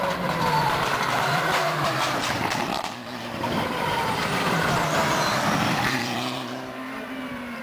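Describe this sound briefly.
Rally car engines revving hard on a closed special stage, the engine note repeatedly climbing and dropping back as the cars accelerate through the gears and brake.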